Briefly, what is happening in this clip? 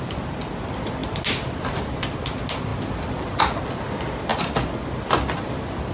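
Plastic Lego pieces being handled and pressed together: irregular sharp clicks and taps, with a few louder snaps.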